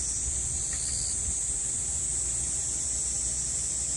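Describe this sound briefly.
A loud midsummer chorus of cicadas, a continuous high-pitched drone.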